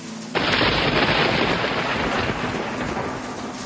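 A loud, steady rushing noise with a low rumble, cutting in abruptly about half a second in.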